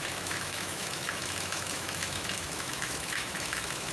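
Heavy rain falling steadily on a wet, puddled concrete yard, a continuous hiss dotted with small splashes of individual drops.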